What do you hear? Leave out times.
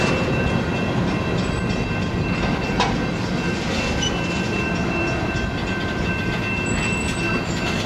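Ringling Bros. and Barnum & Bailey circus train cars rolling past: a steady rumble of steel wheels on the rails.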